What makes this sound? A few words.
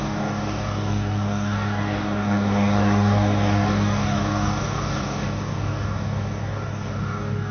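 lawn mower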